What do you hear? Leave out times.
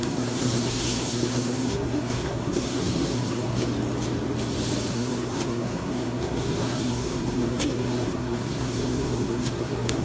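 Fluffy, snow-textured slime being squeezed and stretched by hand.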